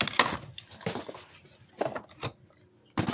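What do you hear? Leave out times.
Irregular clattering and knocking of hard objects being shifted about, with handling noise as the phone recording is moved and propped back up. A faint steady hum sits underneath.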